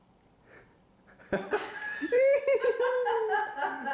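A woman laughing, starting suddenly about one and a half seconds in after a quiet start.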